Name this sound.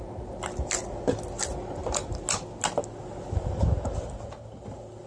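slime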